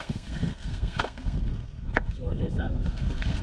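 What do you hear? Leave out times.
A bamboo pole prodding and poking through a pile of trash, giving irregular scattered knocks and rustles, over a steady low rumble on the microphone.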